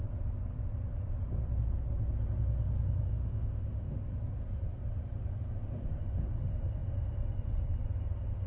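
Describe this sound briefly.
Interior of a moving Korean wide-area seated express bus: a steady low engine and road rumble, with a fainter whine that slowly drops in pitch.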